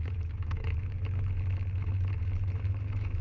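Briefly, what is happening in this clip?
Can-Am Outlander 1000 XT-P ATV's V-twin engine running steadily while riding, with a heavy low rumble underneath.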